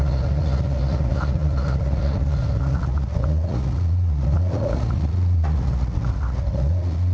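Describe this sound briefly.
Lada VFTS rally car's four-cylinder engine heard from inside the cabin, running at low revs while the car creeps along.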